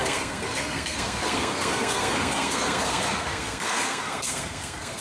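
Construction site noise: a steady hiss-like background broken by several sharp knocks, like hammer blows or metal being struck, the loudest about four seconds in.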